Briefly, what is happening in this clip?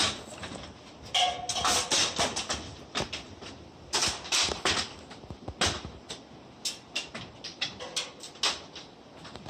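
Irregular sharp knocks and bangs from work on a covered bridge's old wooden roof timbers, coming at times in quick runs, with a couple of brief squeaks.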